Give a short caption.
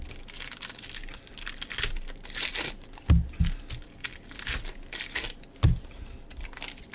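Foil trading-card packs being torn open and their wrappers crinkled, one after another, with about ten dull thumps scattered through it.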